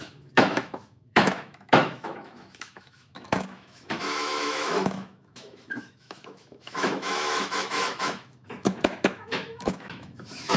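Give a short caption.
Workbench handling sounds.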